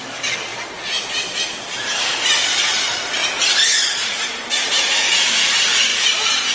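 A colony of oilbirds (guácharos) screeching inside the cave, a dense, continuous mass of harsh high cries, with one louder rising cry about three and a half seconds in.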